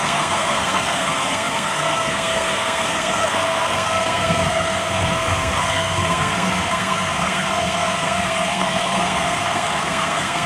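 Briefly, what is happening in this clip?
HO scale model freight train of tank cars rolling along the layout's track: a steady mechanical rolling noise from the metal wheels on the rails.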